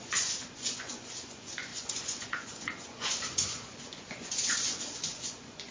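Two small dogs play-wrestling on a hard floor: faint, irregular scuffling and scrabbling of claws and bodies, with a few short squeaks.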